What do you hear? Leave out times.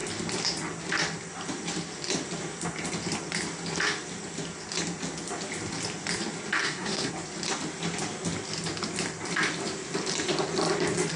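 Steel balls clicking and rattling through a Fischertechnik ball machine: riding the chain and stepped lifters and rolling along plastic tracks, over the steady whir of its electric motor and gears.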